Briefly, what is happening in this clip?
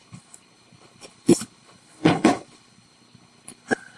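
Hands sliding a trading card into a rigid plastic toploader: faint plastic rustles and small clicks.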